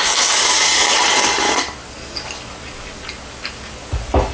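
A person slurping instant ramen noodles from a bowl held at the mouth, a loud rush of slurping for about two seconds. It is followed by quiet chewing, and a short thump and burst of breath or slurp near the end.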